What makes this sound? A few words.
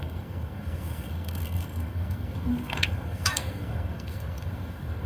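blade scraping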